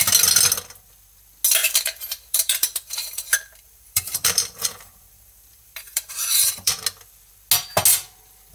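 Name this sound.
ice cubes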